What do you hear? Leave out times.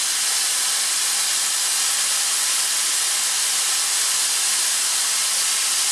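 Atlas Copco ZR75VSD oil-free two-stage rotary screw compressor running under its variable-speed drive at about 2650 rpm, giving a steady, even hiss.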